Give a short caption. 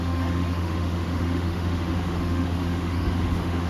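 Steady low machine hum with an even hiss, unchanging throughout.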